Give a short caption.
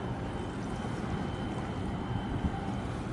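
Wind buffeting the microphone over a steady low rumble.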